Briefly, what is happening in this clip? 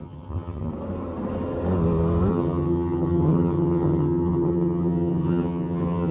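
Small two-stroke moped engine heard from on board while racing.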